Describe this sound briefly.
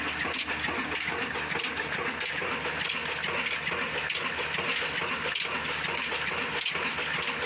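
Old Ruston Hornsby horizontal single-cylinder diesel engine running steadily under its big spinning flywheel, with a loud, continuous rapid clatter.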